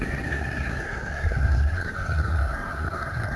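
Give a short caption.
Electric A/C vacuum pump running while pulling a vacuum on the car's air-conditioning system through the low-side hose, a steady whining motor sound.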